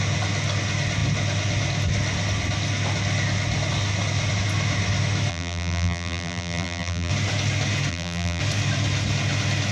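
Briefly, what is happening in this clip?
A machine running with a steady low hum that holds an even pitch throughout.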